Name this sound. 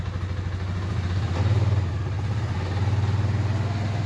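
ATV engine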